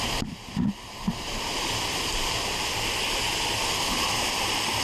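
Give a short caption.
Water rushing steadily down a water slide's chute, a continuous splashing flow.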